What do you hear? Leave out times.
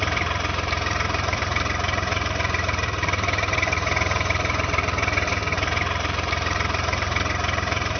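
A tractor engine idling at a steady, unchanging pitch and level, with a strong low hum.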